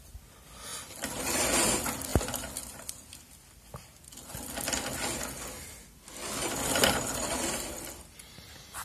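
Roller chain running over the rear sprocket of a motorcycle as the raised rear wheel is spun by hand, three times, each a whirring rattle with small clicks that rises and dies away. The chain is a freshly fitted Chinese TMMP chain with staked pins, and the rear brake is set slightly tight.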